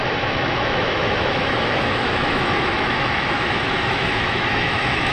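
Aircraft engines running loud and steady: a dense rush of noise with a faint steady whine on top.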